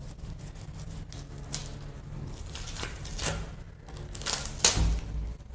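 Adhesive tape rubbed down onto a CD and then peeled off, pulling the disc's printed label layer away with it. A few faint rustles, then a louder ripping peel about four to five seconds in.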